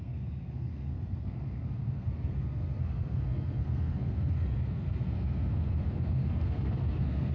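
Passenger train crossing a long steel truss railway bridge: a steady, low rumble of wheels and coaches that grows gradually louder.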